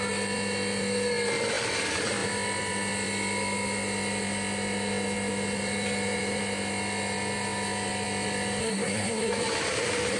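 Juki industrial sewing machine's motor humming steadily. Two short, louder runs of stitching come about one and a half seconds in and near the end.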